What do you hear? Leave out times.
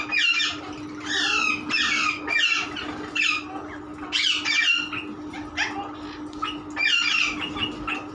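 A flock of sun conures and rose-ringed parakeets squawking.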